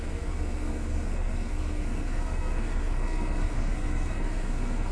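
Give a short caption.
A Paris Métro MF77 train stands at the platform with a steady low hum and hiss from its running equipment. Nothing starts or stops.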